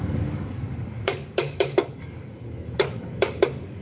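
Seven sharp taps and knocks from a hand tool and hands working on a car's radiator cooling-fan assembly, four in quick succession, then three more about a second later, over a steady low hum.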